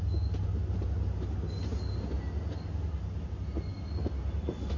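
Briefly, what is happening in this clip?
Long Island Rail Road bilevel passenger coaches rolling past close by as the train pulls out of the station: a steady low rumble of wheels on rail.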